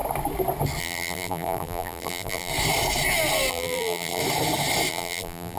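Wind rumbling on an action-camera microphone over water sloshing against a fishing kayak's hull. A short voice-like sound glides in pitch about two and a half to three and a half seconds in.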